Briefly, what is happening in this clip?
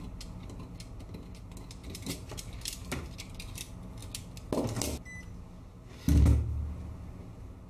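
Knife blade scratching and clicking on a circuit board as a copper trace is cut through.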